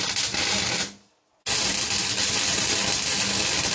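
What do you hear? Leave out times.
Electric arc welding on forged steel.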